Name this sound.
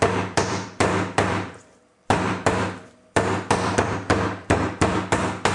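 meat mallet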